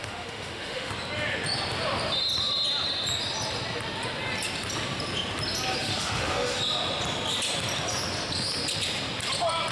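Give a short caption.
Basketball game sounds in a large gym: a ball being dribbled and several short, high sneaker squeaks on the hardwood court, with voices in the background.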